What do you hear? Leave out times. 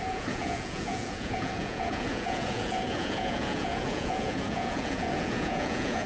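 Railway level-crossing alarm bell ringing in a rapid, even repeat. A Tobu Tojo Line train passes through the crossing.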